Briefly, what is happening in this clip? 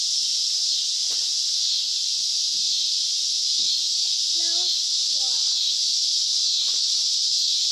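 A steady chorus of insects, a dense, high, unbroken buzz. A few faint knocks sound now and then.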